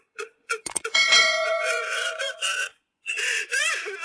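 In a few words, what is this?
crying voice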